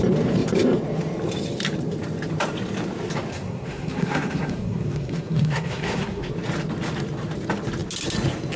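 Wire and hand crimping tool being handled: scattered clicks and light knocks, the two loudest in the first second. Near the end comes a quick run of clicks as the crimper is worked onto the connector.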